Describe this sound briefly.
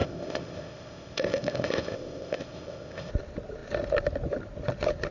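Fishing line running through fingers, heard from the camera hanging on the line.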